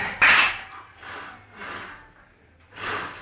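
Clinks and knocks of a loaded barbell and its plates during bench press reps, in a string of short bursts with a sharp louder one about half a second in.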